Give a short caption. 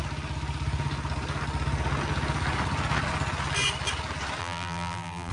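Motorcycle engine running steadily as the bike rides along at cruising speed, heard from on or beside a moving bike.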